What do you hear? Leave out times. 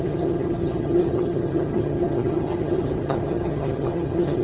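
Steady low hum of background room noise, with a few faint scattered clicks.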